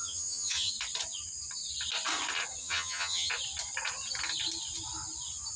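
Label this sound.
hand tool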